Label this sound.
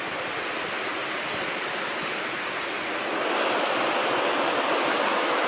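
river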